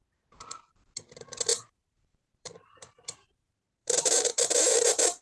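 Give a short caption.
Calligraphy qalam's cut nib scratching across paper: a few short scratches.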